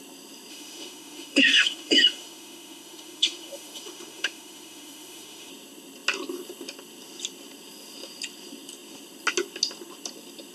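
A person clears their throat twice in quick succession about one and a half seconds in, with scattered light clicks of forks on dishes during the meal.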